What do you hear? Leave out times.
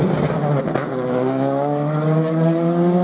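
Rally car engine running hard.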